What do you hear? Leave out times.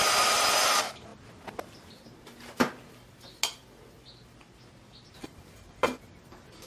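Wen handheld portable bandsaw running and cutting rectangular steel tubing, with a steady whine, in three runs.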